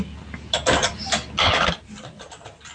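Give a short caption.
Computer keyboard being typed on.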